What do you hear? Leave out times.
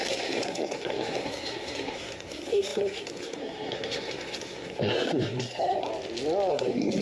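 Dry twigs and leaf litter crackling and snapping as the riders push through brush off the trail.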